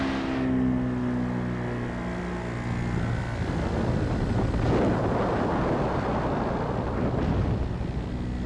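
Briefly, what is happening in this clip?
Paramotor engine and propeller running steadily in flight.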